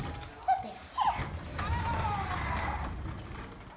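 Low rumble of a child's Nerf ride-on toy car driving across a hardwood floor, fading near the end, with a few short high voice-like sounds over it.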